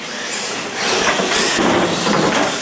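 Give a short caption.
Radio-controlled monster trucks racing, their electric motors whining up and down with the throttle over the hiss of tyres on concrete, with a few short knocks as the trucks land off the ramps.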